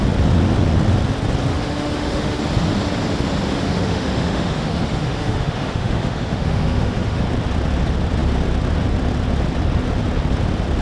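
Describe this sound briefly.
Wind rushing over the onboard camera of an electric RC plane in flight.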